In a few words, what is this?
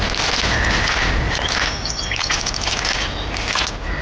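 footsteps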